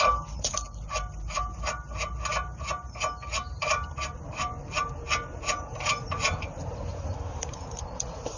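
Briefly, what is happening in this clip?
Ratchet wrench clicking as a socket undoes the bottom bolt of a rear suspension knuckle, each click ringing metallically.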